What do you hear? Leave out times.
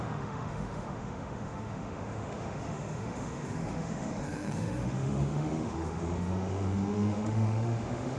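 City street traffic with motor vehicle engines passing. One engine runs steadily.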